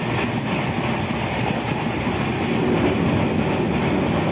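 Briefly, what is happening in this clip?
Sundarban Express passenger train running at speed, heard on board: a loud, steady noise of its wheels running on the rails.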